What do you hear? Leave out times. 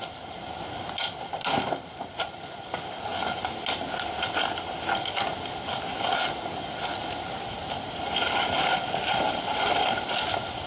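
An axe chopping kindling on a wooden chopping block: several sharp cracks at uneven intervals.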